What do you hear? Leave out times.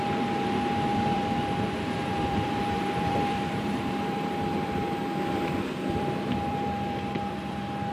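Jet airliner noise on the apron.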